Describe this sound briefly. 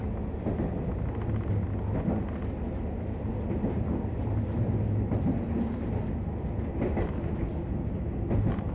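KiHa 48 diesel railcar running along the line: a steady engine drone with wheel and track noise and occasional clicks from the rails, heard from inside the car.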